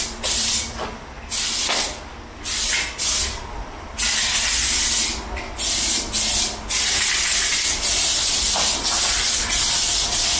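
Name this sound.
spray can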